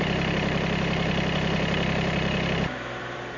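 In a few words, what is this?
engine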